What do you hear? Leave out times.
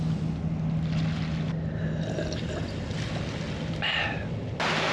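Wake waves from passing boats washing onto a shell beach, over a steady low drone of a distant boat engine.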